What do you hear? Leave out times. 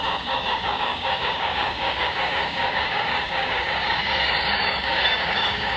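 A model train running on a layout.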